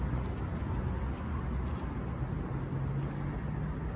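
Steady rushing of the two lit burners of an Alpen Camping Matterhorn gas cartridge stove, over a low rumble of road traffic that rises slightly in pitch near the end.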